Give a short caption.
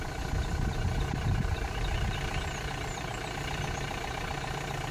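A vehicle's engine idling steadily.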